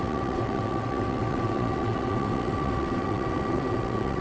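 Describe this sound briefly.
A Tsugami MA-3H CNC horizontal machining center going through an automatic pallet change: a steady machine hum with several steady tones throughout.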